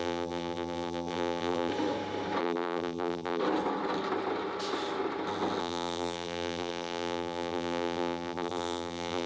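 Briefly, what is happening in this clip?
Drill press running, its 8 mm brad point bit boring a series of dowel holes into a timber rail and a veneered panel. A steady motor hum lies under the rasp of the bit cutting, which swells and eases with each hole.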